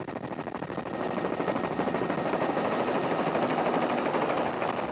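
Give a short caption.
Helicopter rotor and engine running in flight, heard from aboard.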